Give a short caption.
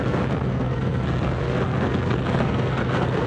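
Motorcycle engine running at a steady cruise, heard from the rider's seat with a constant rush of wind and road noise; the pitch stays even throughout.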